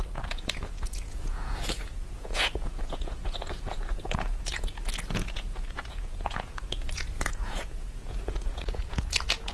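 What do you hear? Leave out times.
Close-miked mouth sounds of eating a soft taro-cream sponge cake: chewing with many small, irregular wet clicks and smacks, over a steady low hum.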